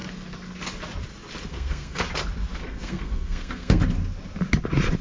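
Irregular clicks, knocks and handling noise from people stepping into a lift car and pressing a floor button. A low rumble builds through the second half.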